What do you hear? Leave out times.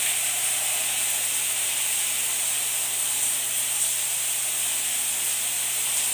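Steady hiss of shower water running, with the scratchy scrubbing of a toothbrush on teeth over it.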